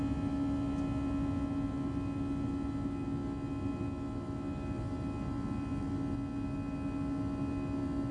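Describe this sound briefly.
Airbus A320-214 in the climb, heard inside the cabin by the wing: its CFM56-5B turbofan engines drone steadily, a strong low hum and several higher whining tones over rushing air.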